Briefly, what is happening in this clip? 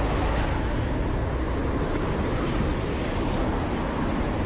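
Wind rushing over the microphone of a riding cyclist's camera, with city road traffic around.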